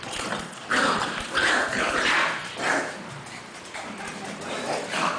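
A Pekingese and a two-month-old English bulldog puppy play-fighting, with a run of short, loud dog vocalisations from about a half to three seconds in and a few more near the end.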